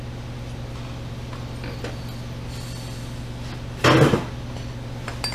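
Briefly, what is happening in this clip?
Light metallic clinks and taps of aluminum intake funnels knocking against the aluminum plate as they are twisted and slid down into the carburetors.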